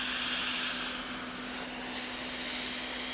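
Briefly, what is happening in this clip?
Hot air rework station blowing at its highest airflow: a steady hiss over a low hum.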